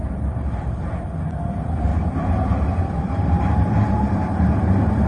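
NGTW6 'Leoliner' tram approaching on street track, its rolling rumble growing steadily louder, with a faint whine slowly rising in pitch.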